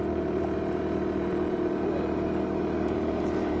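Small outboard motor running at a steady speed, pushing a boat along; its pitch holds even throughout.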